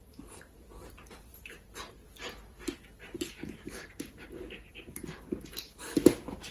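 Papillon dog playing on its back, biting and tugging at a cloth bag: a string of short mouthing and chewing noises mixed with fabric rustling, growing louder and busier near the end.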